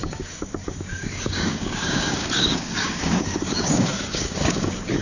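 Electric Traxxas RC monster truck driving over a gravel pile: tyres crunching and scattering stones, with the motor's whine gliding up and down.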